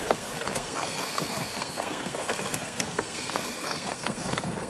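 Wheelchair rolling over rough grass and leaf litter: faint, irregular clicks and knocks from the wheels, with a few faint high chirps.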